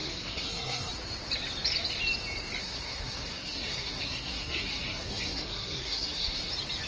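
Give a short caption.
Small birds chirping in short, scattered calls over a steady low rumble of background noise.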